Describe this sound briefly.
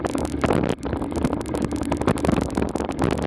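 A vehicle's engine running steadily at walking pace, a constant low hum, with rough crackling and rumble on the microphone throughout.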